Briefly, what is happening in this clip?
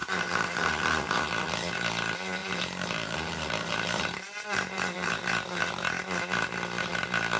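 Dremel Stylo+ rotary carving tool grinding into a stained wooden board. Long loud rasping stretches are broken by short lifts of the bit.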